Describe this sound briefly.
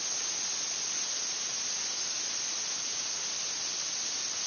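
Compressed air hissing loudly and steadily as it drives a small handmade brass reciprocating model engine, a high, even hiss with no distinct exhaust beats.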